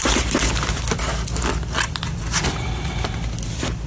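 Plastic trading-card sleeves and wrappers crinkling, with a run of short clicks as cards are handled and set down. The sounds thin out after about three seconds.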